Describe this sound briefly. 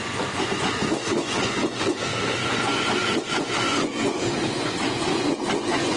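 JR Kyushu 811 series electric train pulling away and running past.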